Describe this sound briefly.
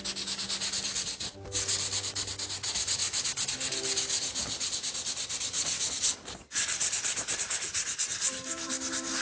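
Birch wood rice paddle being sanded by hand with a small piece of sandpaper.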